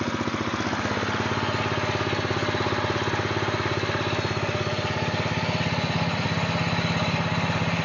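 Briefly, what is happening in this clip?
David Bradley walk-behind tractor's small air-cooled engine running steadily with a fast, even firing beat.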